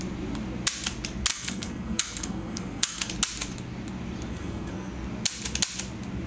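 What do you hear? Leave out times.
Sharp metallic clicks and clacks, singly and in quick pairs, from the slide and hammer mechanism of an HG-123 gas airsoft pistol being worked by hand. The pistol fails to hold its piston back, so it does not fire.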